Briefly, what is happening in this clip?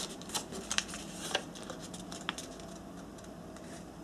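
Origami paper being folded by hand: scattered crisp clicks and soft rustles as creases are pressed and the sheet is turned.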